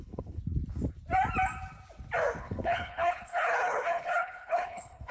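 Beagles baying in a run of long, drawn-out howling notes starting about a second in: hounds giving tongue on a rabbit's track.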